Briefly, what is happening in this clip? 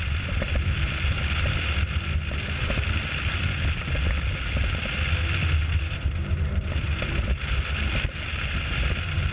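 Open-top sports car's engine idling at an autocross start.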